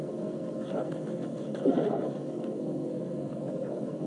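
Electric trolling motor on a bass boat running with a steady hum.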